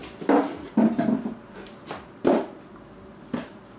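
Styrofoam packing inserts being handled in a cardboard box: about six short rubs and knocks, the loudest a sharp knock a little past halfway.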